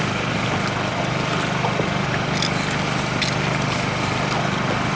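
Boat's motor running steadily, a low even hum with no change in speed.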